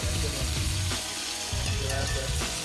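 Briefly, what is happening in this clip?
Whole fish frying in hot oil in a pot, a steady sizzle, with a cooking utensil now and then stirring and turning the fish.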